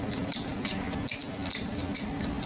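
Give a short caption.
Crunching and crackling of cooked shell-on prawns being peeled and bitten, with chewing; many short, sharp crackles come irregularly throughout.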